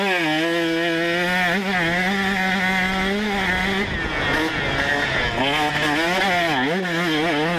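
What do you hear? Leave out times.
KTM 150 SX single-cylinder two-stroke motocross engine at full riding, its pitch rising and falling over and over as the throttle is opened and closed and the bike shifts through the gears. Heard close up from a camera mounted on the bike.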